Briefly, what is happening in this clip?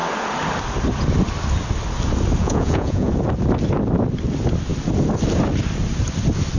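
Wind buffeting the camera microphone.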